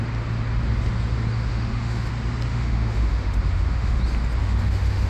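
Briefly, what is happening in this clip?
Steady low rumble of motor traffic.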